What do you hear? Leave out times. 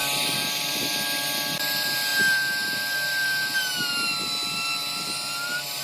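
Compact trim router running at full speed, cutting a recess in pine: a steady motor whine whose pitch dips and rises as the bit takes the wood.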